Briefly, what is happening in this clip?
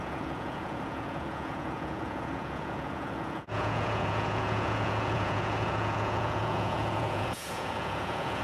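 Vehicle engines idling steadily, with the sound changing abruptly several times as the footage cuts between shots. In the later shots this is a fire department ambulance's engine idling.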